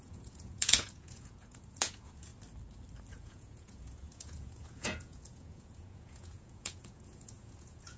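Wood fire crackling, with scattered small ticks and a few sharp pops, the loudest about half a second in.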